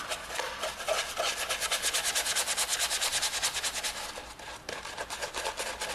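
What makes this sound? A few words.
scrub brush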